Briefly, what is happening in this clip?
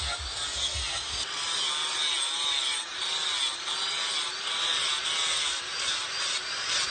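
Angle grinder running, its abrasive disc grinding the edges of steel cleaver blades. The whine wavers in pitch as each blade is pressed on and drawn along, and the grinding breaks off briefly again and again.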